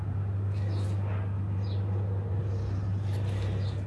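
Steady low hum that cuts off suddenly about four seconds in, with short bird chirps over it.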